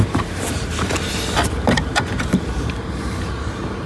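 A handful of short, sharp plastic clicks and knocks from hard interior trim of a Land Rover Defender 110's rear cabin being handled, over a faint steady low hum.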